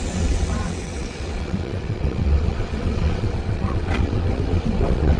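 Randen tram running along street track, heard from inside the car: a steady low rumble of wheels on the rails, with a single sharp click about four seconds in.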